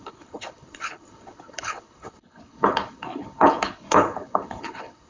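A spoon stirring a dry flour mix of ground broken wheat, semolina and rice flour in a glass bowl: irregular soft scrapes and scuffs, with a few louder strokes against the bowl in the second half.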